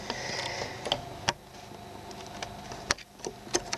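Plastic LEGO pieces being handled, giving a string of separate light clicks and knocks, about six in four seconds.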